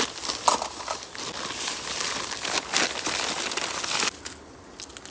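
Nylon tent fabric rustling and crinkling with a few sharp crackles as someone climbs into a small dome tent. It stops about four seconds in, leaving a quieter background.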